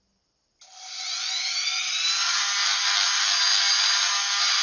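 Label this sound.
rotary tool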